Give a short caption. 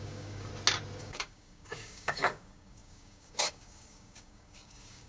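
Light wooden clicks and taps, a handful spaced irregularly, as small wooden model parts and a thin wooden dowel are handled on a workbench.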